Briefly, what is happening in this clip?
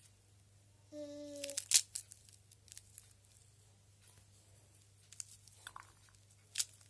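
Pomegranate rind cracking and tearing as hands pull the scored fruit apart into segments: scattered sharp snaps and short crackles.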